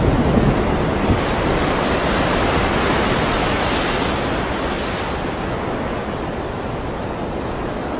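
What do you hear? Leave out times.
Rough open sea.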